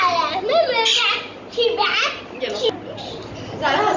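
Young children's voices: short, high-pitched calls and chatter several times over, the pitch sliding up and down.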